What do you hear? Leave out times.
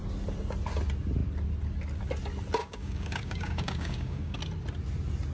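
Used power tools of metal and plastic knocking and clattering against each other as they are handled in a heap, in many short irregular clicks and knocks. A steady low rumble runs beneath.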